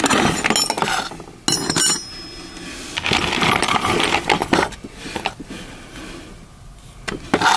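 Old rusty metal hand tools clinking and rattling against each other in a wooden toolbox as a hand digs through them, in several separate bursts; one knock about one and a half seconds in leaves a short metallic ring.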